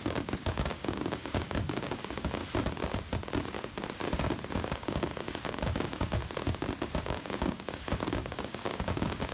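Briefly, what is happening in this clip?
Aerial firework shells bursting in a rapid, continuous barrage, the finale of a fireworks display.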